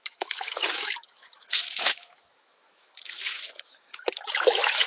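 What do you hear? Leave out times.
Homemade liquid fertilizer scooped from a plastic bucket with a plastic scoop and flung onto tilled soil.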